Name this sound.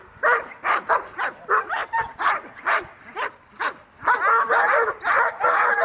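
dog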